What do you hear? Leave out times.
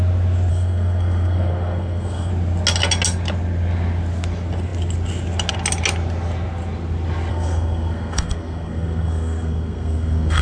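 Combination wrench clinking and clicking against the saddle clamp nuts on a bike seat post as they are tightened, in scattered irregular metal clicks, over a steady low hum.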